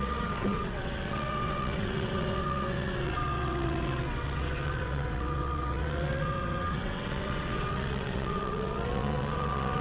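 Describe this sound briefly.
Truck backing up.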